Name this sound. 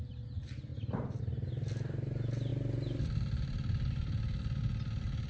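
engine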